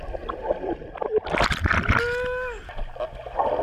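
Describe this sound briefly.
Swimming pool water heard from underwater: gurgling and bubbling as swimmers dive and move through the water.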